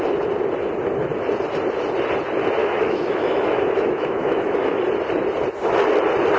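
Steady rushing wind and road noise on the microphone of a camera carried in a moving vehicle, with a brief dip about five and a half seconds in.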